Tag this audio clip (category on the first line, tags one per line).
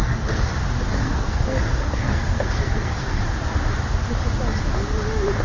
Soundscapes > Nature
soundscape
alice-holt-forest
raspberry-pi
meadow
nature
natural-soundscape
field-recording
phenological-recording